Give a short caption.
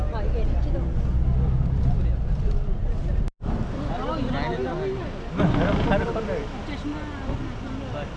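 Bus engine running with a loud low rumble and people's voices over it.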